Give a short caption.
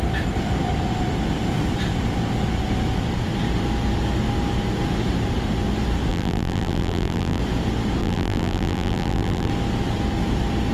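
Osaka Metro 22 series subway train running through a tunnel, heard from inside the car: a loud steady rumble of wheels on rail.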